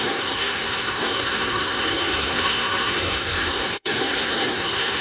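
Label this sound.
shower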